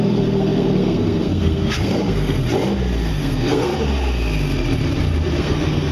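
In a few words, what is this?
car engine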